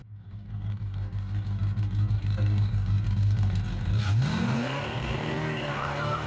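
1966 Ford Mustang GT's 289 V8 idling steadily through its dual exhaust, then revved up a little over halfway through, the pitch rising and holding higher until the sound cuts off suddenly.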